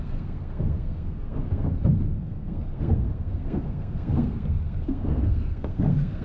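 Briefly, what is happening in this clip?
Wind buffeting the microphone over the steady low rumble of a Stabicraft 2050 Supercab aluminium boat cruising slowly through chop, with irregular splashes of water against the hull.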